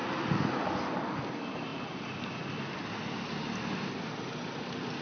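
Steady wind noise buffeting the microphone over a low, even rumble, swelling slightly about half a second in.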